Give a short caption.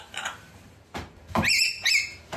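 African grey parrot whistling contact calls.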